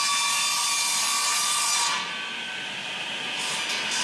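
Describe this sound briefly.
WRAVOR type 500-S circular sawmill running, with steady tones over a hiss of sawing wood.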